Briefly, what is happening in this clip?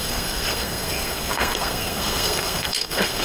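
An adjustable wrench working at a tight brass fitting on an air-brake relay valve, mostly quiet.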